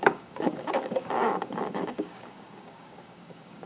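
Small clicks and soft rustling from fingers handling thread around a Singer sewing machine's needle and presser foot, close to the microphone, dying away after about two seconds.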